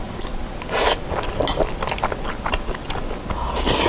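Close-miked eating sounds of glass noodles in spicy braised kimchi: wet chewing and mouth clicks, with a slurp about a second in and a longer, louder slurp near the end.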